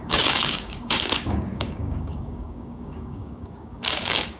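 Crinkling rustles of a small plastic parts bag being handled, in three short bursts, with a few faint clicks of small plastic minifigure parts.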